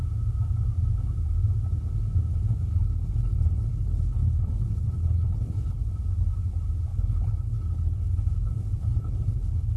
Contact mics attached to a ¾ inch (2 cm) in diameter metal cable of a cable railing fence on bluff overlooking Missouri River and Labadie Energy Center off of the Powerline Trail in Klondike Park. Low sounds. Best with headphones.